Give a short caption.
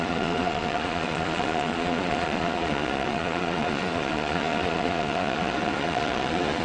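Electric trains in a large station: a steady low rumble of rolling stock under a steady electric whine.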